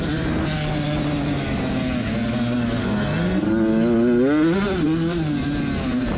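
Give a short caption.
Small youth motocross bike's engine, heard from a camera mounted on the bike, revving hard through the corners and straights of a dirt track.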